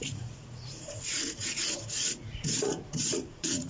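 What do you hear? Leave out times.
Rusty metal flower stand being sanded by hand.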